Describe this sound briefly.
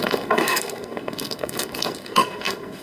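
Hands squeezing a glue-coated rubber balloon skin to push out the last Orbeez water beads: a quick run of sticky crackles and clicks.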